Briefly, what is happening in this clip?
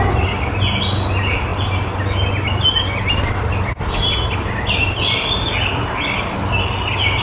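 Small songbirds chirping and calling at a seed feeder in many short, high notes.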